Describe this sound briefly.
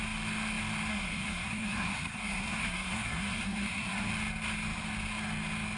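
Kawasaki ZX-6R Ninja's inline-four engine running steadily at highway cruising speed, with heavy wind rush over the bike-mounted microphone.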